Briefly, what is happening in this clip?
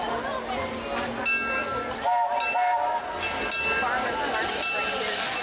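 Steam locomotive hissing steadily as it lets off steam.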